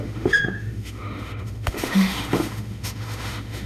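A plastic container knocking and scraping on a wooden floor as it is brought down to trap a scorpion, with one sharp click about two seconds in and a few lighter knocks around it.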